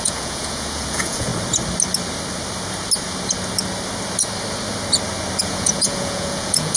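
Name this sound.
barn swallow chick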